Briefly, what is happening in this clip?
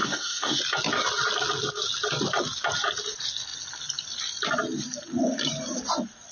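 Steel spoon scraping and knocking against an aluminium pot as meat, fried onions and bitter gourd are stirred together, over a faint frying sizzle.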